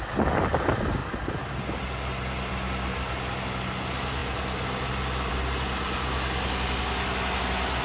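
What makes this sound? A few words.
log truck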